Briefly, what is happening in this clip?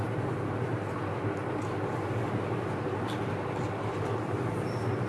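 Gloved hands handling a cardboard presentation box and its paper card: light rustles and taps.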